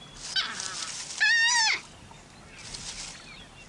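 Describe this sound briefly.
North American porcupines calling during a dominance dispute: several wavering, whining cries.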